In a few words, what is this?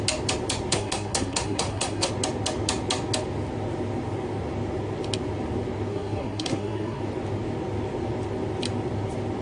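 hard drive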